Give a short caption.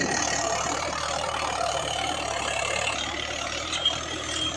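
Tractor engine sound idling with a steady low chug.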